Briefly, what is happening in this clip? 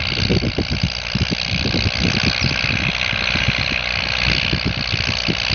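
Leyland 462 tractor's four-cylinder diesel engine running steadily under load while ploughing, with irregular low rumbles and thumps over it.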